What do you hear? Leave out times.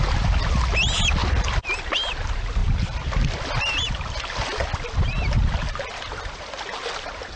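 Ospreys calling on the nest.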